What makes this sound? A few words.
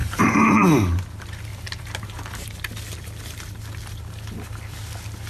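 puppy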